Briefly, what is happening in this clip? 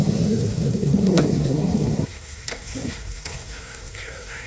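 Steaks sizzling and crackling on a charcoal grill, with a strong low rumble underneath.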